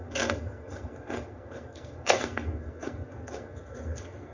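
Someone chewing and biting into food close to the microphone, with two louder crunches about two seconds apart among softer chewing clicks.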